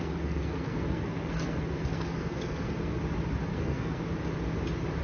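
Stone bead milling machine running: a steady electric motor hum under an even grinding rasp, with a few light clicks of stone beads about one and a half and two and a half seconds in.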